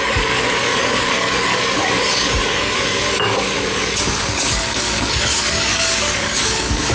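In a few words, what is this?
sizzling food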